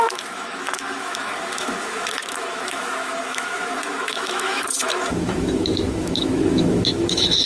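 Clear glue squeezed from a plastic bottle onto metallic colour in a glass bowl, with scattered small clicks. About five seconds in, a metal spoon starts stirring the wet glue and colour: a soft, sticky squishing with light scraping against the glass.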